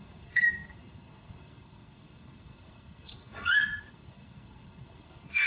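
African grey parrot giving short whistles and chirps: one about half a second in, a quick pair of notes around the middle, and a louder one near the end.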